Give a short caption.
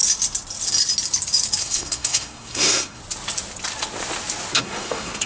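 Small metal tools or parts being handled, giving light clinking and rattling.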